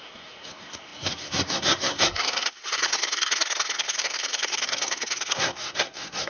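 Tenon saw cutting a 45-degree crosscut through a pallet board held on a bench hook. A few separate strokes at first, then a long run of fast, even back-and-forth strokes, slowing and stopping about a second before the end.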